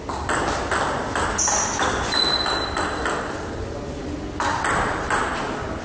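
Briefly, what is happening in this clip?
Table tennis ball clicking off rackets and bouncing on the table in quick runs of sharp ticks during rallies, with single bounces between points. A few short high squeaks come from sneakers on the hall floor.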